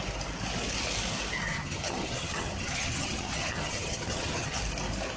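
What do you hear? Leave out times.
Wooden spatula stirring a thick, simmering milk-and-flour sauce with corn kernels in a nonstick kadai, faint, with a few soft scrapes against the pan.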